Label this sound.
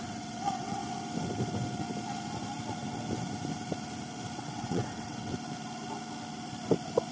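train horn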